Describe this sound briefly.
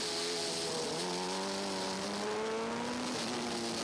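Formula Student race car's engine heard from on board.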